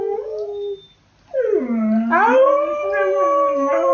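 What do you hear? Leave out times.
A dog howling: long, wavering howls that slide down in pitch, three in a row separated by brief silences.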